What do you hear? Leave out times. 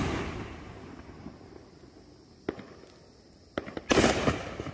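Mad Ox Raging Bull 5-inch canister shells being fired: about six loud booms from the mortar launches and the shell bursts, each dying away in a long echoing tail. Smaller sharp pops are scattered between the booms.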